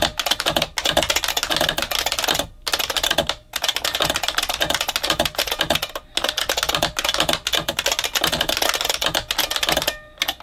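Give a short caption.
Fast touch-typing on an IBM PC AT Model F keyboard: a dense, continuous stream of clicks from its capacitive buckling-spring key switches, with the resonant, metallic ping of the springs.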